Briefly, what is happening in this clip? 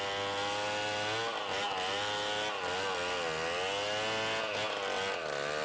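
Two-stroke chainsaw running at high revs and cutting into a large log for a dugout canoe hull, its engine note wavering as it bogs under load.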